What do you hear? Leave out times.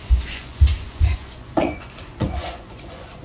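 Kitchen things being handled and put away: irregular knocks, clinks and clatter of dishes and kitchenware, with a few longer rustling stretches between them.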